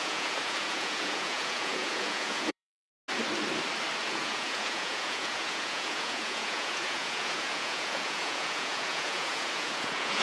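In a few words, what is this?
background noise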